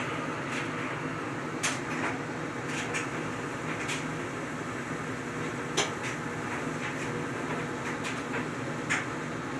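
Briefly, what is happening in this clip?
Top-loading washing machine running: a steady mechanical hum with scattered light clicks.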